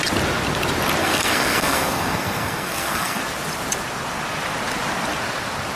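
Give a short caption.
Soft, steady water and surf ambience, with a few sharp clicks and scrapes of a knife blade working open a shellfish.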